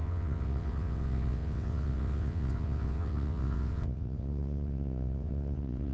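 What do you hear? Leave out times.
Suzuki Skydrive Crossover 113cc single-cylinder scooter engine working hard climbing a rocky dirt trail.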